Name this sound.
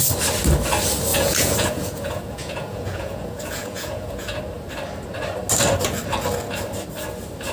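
marker pen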